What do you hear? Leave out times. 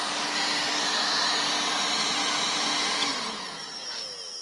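Handheld electric heat gun blowing steadily with a constant hum, warming a cold bait mold.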